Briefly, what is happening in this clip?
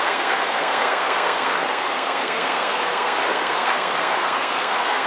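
Torrential rain pouring down in a steady, dense hiss that holds at one level throughout.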